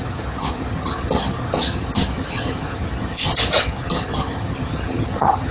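Scattered light clicks and ticks at irregular intervals, with several sharper ones close together about three and a half seconds in.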